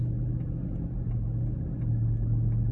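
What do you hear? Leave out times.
Car driving at steady speed, heard from inside the cabin: a constant low engine and road drone with a steady hum, and faint ticks over it.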